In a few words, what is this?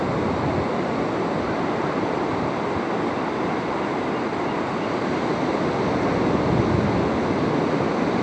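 surf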